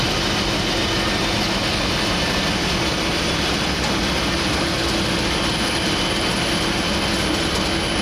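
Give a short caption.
Inside the cab of a CFR 060-DA diesel-electric locomotive: its Sulzer diesel engine runs steadily with track noise.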